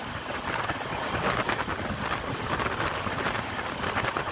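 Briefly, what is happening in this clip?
Train running at speed, heard from on board: steady rumble and clatter of wheels on the rails, with wind noise on the microphone.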